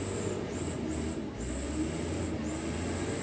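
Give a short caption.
A loaded light cargo truck's diesel engine labouring as it crawls through deep mud, its pitch rising and falling with the throttle. A steady high-pitched whine runs over it, cutting out briefly a few times.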